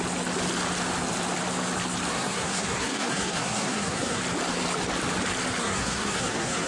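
Steady outdoor wash of small waves lapping on a sandy shore and wind, with a faint steady low hum underneath.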